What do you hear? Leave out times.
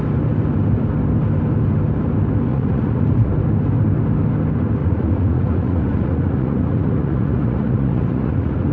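Steady engine hum and tyre noise inside a car cruising at highway speed.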